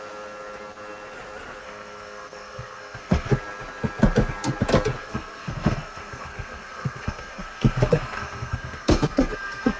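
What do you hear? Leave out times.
Computer keyboard typing in irregular bursts of keystroke clicks, with short pauses between bursts, over a faint steady hum.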